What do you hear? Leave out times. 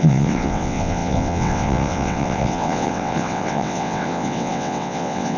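Steady, muffled underwater noise picked up by a camera in its waterproof housing.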